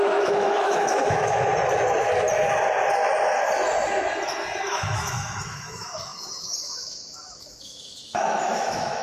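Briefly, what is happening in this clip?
Live sound of a futsal game in an echoing sports hall: ball kicks and bounces and players' feet on the wooden court, with players' voices.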